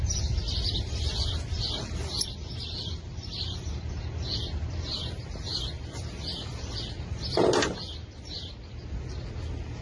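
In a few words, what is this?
chirping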